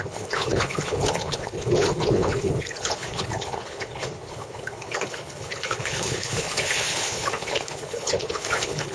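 Wind buffeting the microphone and water slapping and splashing against the hull of a small wooden Miracle sailing dinghy under way on choppy water, with irregular knocks and a sharp knock near the end.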